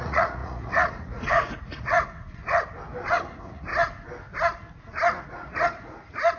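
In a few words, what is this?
dog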